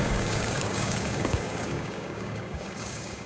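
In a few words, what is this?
boat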